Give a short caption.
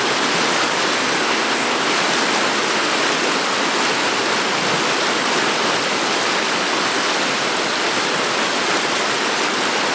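Shallow river running over a pebble bed: a steady rush of flowing water, mostly high-pitched, with little low rumble.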